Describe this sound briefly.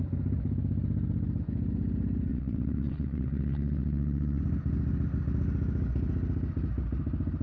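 2001 Yamaha Grizzly 600's single-cylinder four-stroke engine idling steadily in neutral through an aftermarket muffler.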